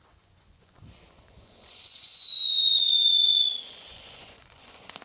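Category 1 'Knetterking' crackling fountain firework going off. It gives a loud whistle for about two seconds, falling slightly in pitch, then a softer hiss. About four and a half seconds in comes a burst of dense crackling.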